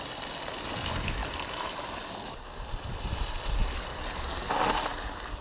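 Shallow stream water running and lapping around a camera set at water level, with low rumble on the microphone. The water noise is louder in the first moment and then eases, and there is a short louder burst a little after four and a half seconds in.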